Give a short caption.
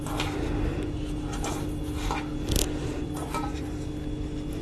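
Fingers rubbing ghee into a dry flour mix in a stainless steel bowl: soft, intermittent rustling and scraping.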